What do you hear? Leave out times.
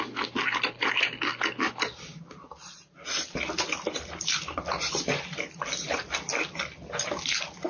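Close-miked eating sounds of black bean noodles (jjajangmyeon).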